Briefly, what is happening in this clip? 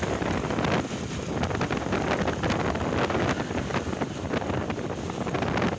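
Wind buffeting the microphone of a Honda CB125 motorcycle on the move, with the bike's engine running underneath.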